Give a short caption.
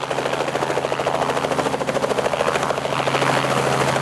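Light helicopter in flight: rapid, even rotor-blade chop over a steady engine hum, growing gradually louder as it approaches.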